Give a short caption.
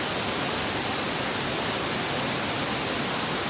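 Steady, even rushing noise with no distinct knocks, voices or tones.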